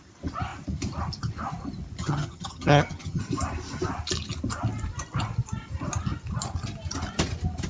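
A person chewing a mouthful of pizza close to the microphone: irregular mouth clicks and smacks.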